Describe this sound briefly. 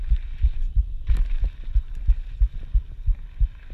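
The mountain biker's own heartbeat, a quick run of even low thuds, over a steady hiss of riding on the dirt trail.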